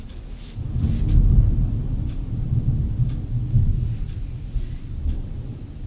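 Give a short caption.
Thunder rolling in a deep, drawn-out rumble in two swells.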